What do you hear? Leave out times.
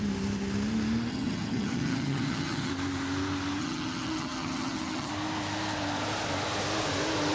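Super stock diesel 4x4 pickup's 460-cubic-inch turbocharged diesel engine at full throttle under the load of a pulling sled.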